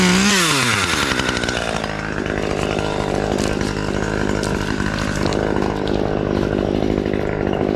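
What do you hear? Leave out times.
Husqvarna T540 XP Mark III top-handle two-stroke chainsaw.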